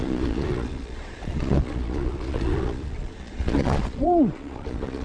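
Wind buffeting a body-mounted action camera as a mountain bike rolls fast along a dirt jump line, a steady low rushing with a few brief knocks from the bike over the ground.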